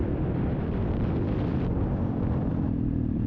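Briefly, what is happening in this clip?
Motocross bike engine running hard, revving up and dropping back again and again as it accelerates and shifts.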